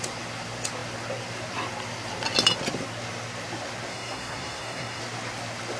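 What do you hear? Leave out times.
A lighter is flicked to light a glass hand pipe.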